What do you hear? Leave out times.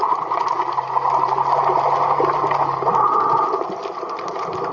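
Muffled underwater water noise from snorkelling: a steady rushing and gurgling.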